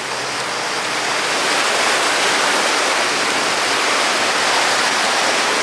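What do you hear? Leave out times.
Sea waves washing on a shore.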